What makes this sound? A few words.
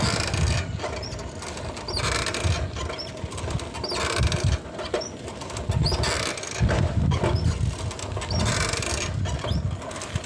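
bicycle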